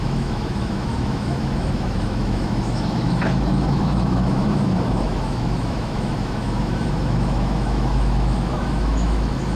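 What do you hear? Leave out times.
Low rumble of distant road traffic that swells and fades.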